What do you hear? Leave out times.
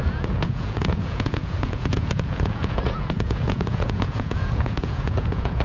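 Aerial fireworks shells bursting in quick succession.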